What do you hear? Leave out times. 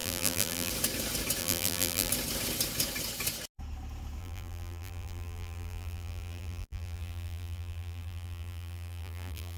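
A 1973 Ford 351 Cleveland V8 idles fast with an even, rapid beat while its carburetor idle mixture is being adjusted to bring the idle down about 400 rpm.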